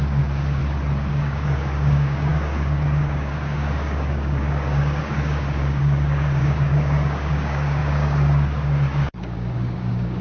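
Motorboat engine running steadily under a rush of wind and water. Near the end the sound breaks off for an instant, and the engine's note is slightly different after the break.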